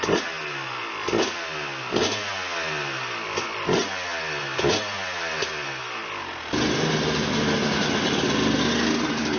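Yamaha YZ250 two-stroke dirt bike engine running through a freshly repacked KTM silencer, revved in sharp throttle blips about once a second, its revs falling back after each. About six and a half seconds in, this gives way to a louder, steady engine sound.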